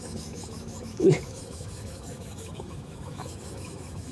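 A D2-steel knife blade stroked across a Suehiro 3000-grit Japanese whetstone: a faint, steady rasping of steel on stone. About a second in there is one short, loud blip.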